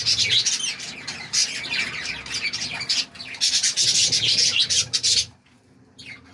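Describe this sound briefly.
A flock of budgerigars chirping and chattering.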